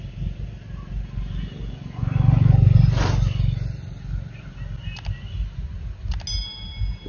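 Outdoor ambience: a steady low rumble that swells into a louder rumble with a short whoosh about two seconds in. Near the end come a couple of sharp clicks and a brief ringing tone.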